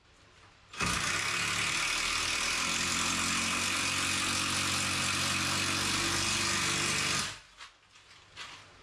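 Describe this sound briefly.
A power driver drives 100 mm 14-gauge screws into timber.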